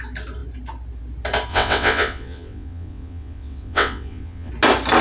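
Clicks and clinks of a glass olive-oil bottle and its cap being handled: a few faint clicks, then a quick run of about six sharp clicks, a single click, and a louder clatter near the end.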